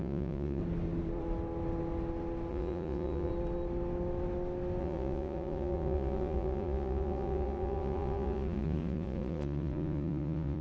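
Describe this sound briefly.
Kawasaki Z900's 948 cc inline-four engine running under steady throttle at highway speed.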